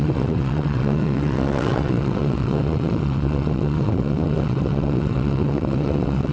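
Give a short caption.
The engine of the moving vehicle carrying the recorder runs steadily.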